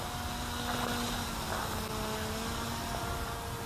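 Small RC microlight model's motor and propeller buzzing faintly as it flies past, a thin steady hum of a few tones that shift slightly in pitch.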